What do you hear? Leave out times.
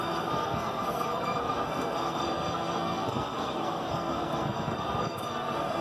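EMD geep diesel-electric locomotives idling together: a steady engine drone with a high, even whine on top.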